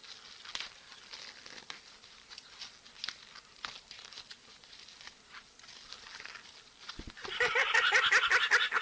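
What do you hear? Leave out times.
Close-up eating noises: a scatter of small clicks and smacks from chewing and handling food.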